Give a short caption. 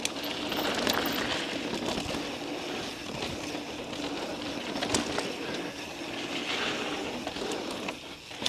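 Mountain bike rolling fast down a dry dirt trail: continuous tyre and frame rattle noise.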